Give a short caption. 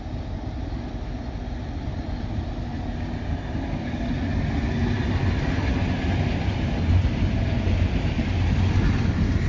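Passenger train hauled by an electric locomotive pulling into a station platform.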